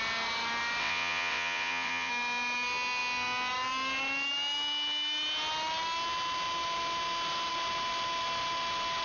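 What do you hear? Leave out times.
Brushless electric motor and propeller of a ParkZone Striker RC delta wing in flight, heard from the onboard camera: a steady whine whose pitch follows the throttle.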